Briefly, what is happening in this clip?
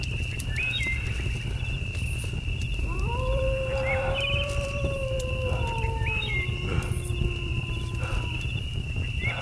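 Eerie ambient soundscape: a steady low rumble under a constant high whine.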